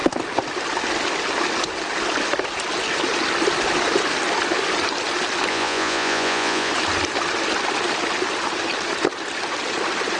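Shallow mountain stream running steadily over rocks, with a few light splashes and knocks as hands lift and turn stones in the water.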